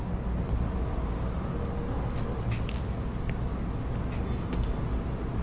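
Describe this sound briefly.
Hands peeling paper flower stickers off a sticker roll and pressing them onto a sketchbook page: scattered small clicks and crinkles.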